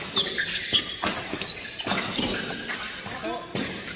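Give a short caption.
Badminton doubles rally: sharp racket strikes on the shuttlecock with shoes squeaking and feet landing on the court, echoing in a large hall.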